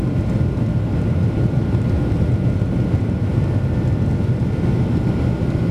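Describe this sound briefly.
Boeing 737-800's CFM56-7B jet engines at takeoff and climb power, heard from inside the cabin over the wing.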